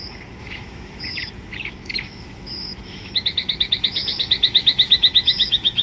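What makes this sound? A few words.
insects and bird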